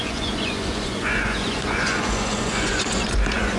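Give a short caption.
Animal calls.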